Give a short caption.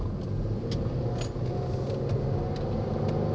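Inside the cabin of a 2010 Ford Flex with its 3.5-litre twin-turbo V6 under way.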